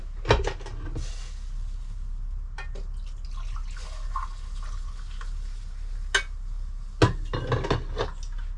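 Filter coffee poured from a coffee maker's carafe into a ceramic mug, with sharp clinks of the mug and carafe set down on the counter, the loudest a cluster about six and a half to seven and a half seconds in.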